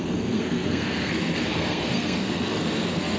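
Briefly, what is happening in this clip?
Intercity passenger train hauled by an EP07 electric locomotive rolling into the platform and slowing to a stop.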